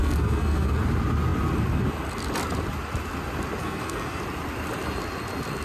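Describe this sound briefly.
Wind rush and engine and road noise from a moving motorbike riding through city traffic, heard from the handlebars.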